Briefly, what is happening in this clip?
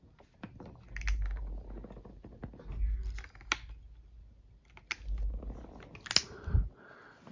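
Plastic blister-card toy packages being handled: irregular crinkling and clicking of plastic and card.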